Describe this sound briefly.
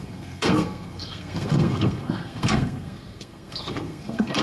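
Irregular knocks and thuds on the steel bed and rails of a pickup truck as a man moves about in it, handling sacks and climbing. There are faint bird chirps in the quieter moments between.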